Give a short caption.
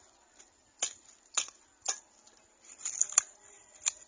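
Hand digging in dry soil with a sickle: a dozen or so short, sharp scrapes and chops of the blade into the dirt.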